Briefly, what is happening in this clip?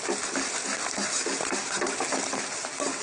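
Wooden spoon stirring and beating thick pâte à choux dough in a pan over high heat, with many irregular clicks and scrapes of the spoon against the pan over a light sizzle. The dough is drying out and starting to pull away from the sides of the pan.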